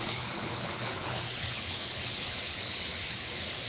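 Delta single-handle kitchen faucet running, its water streaming from the pull-down spout into the sink as a steady rush that grows a little louder about one and a half seconds in.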